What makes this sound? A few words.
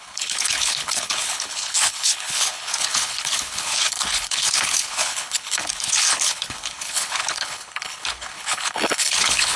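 rustling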